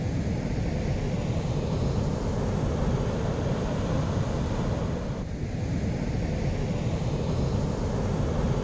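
Steady roar of a waterfall, a dense rush of falling water that dips briefly about five seconds in.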